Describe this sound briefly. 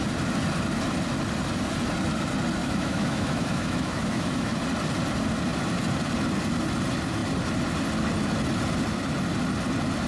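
Claas Lexion 460 combine harvester running steadily while cutting oilseed rape: a constant, even drone of the engine and threshing machinery.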